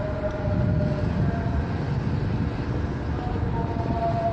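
Noon call to prayer (ezan) sung by a muezzin over a mosque loudspeaker, long held wavering notes: one in the first two seconds, another from near the end. It sits over the steady noise of a motorcycle ride with wind on the microphone.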